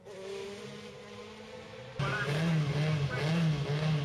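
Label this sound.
race car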